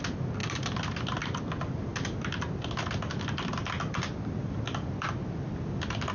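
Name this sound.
keyboard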